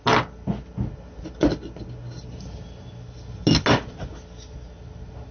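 Sharp clacks and clicks of hard parts being handled on a workbench: a loud clack just after the start, lighter ones around a second in, and a loud double clack near four seconds.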